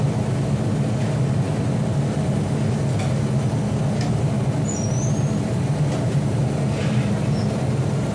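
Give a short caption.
Steady low roar of a glassworks floor, from its furnaces and machinery.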